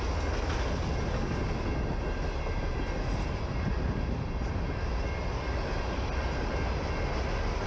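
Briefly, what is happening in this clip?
A freight train of empty steel ore hopper cars rolling past at close range.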